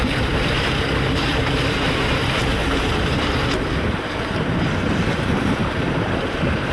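Wind buffeting the microphone over water rushing and splashing along the hull of a keelboat sailing hard through choppy sea. The rushing dips briefly about halfway through.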